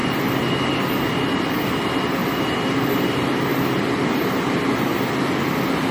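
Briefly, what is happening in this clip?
Steady hum of a Metro-North M8 electric train standing at the platform.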